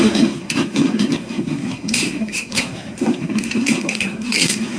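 A Beyblade spinning top whirring steadily on the floor of a stadium bowl, with a few sharp clicks and taps scattered through.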